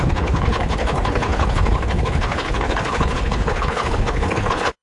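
Paddle steamer Waverley's steam-driven bow capstan running as it heaves in a mooring rope, a loud mechanical clatter with a fast, even beat of several knocks a second. It cuts off suddenly near the end.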